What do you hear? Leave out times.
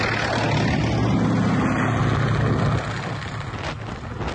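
Sexton self-propelled gun's Continental R-975 radial engine running as the tracked vehicle drives off.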